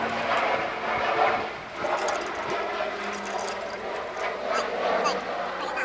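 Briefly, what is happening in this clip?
Silence.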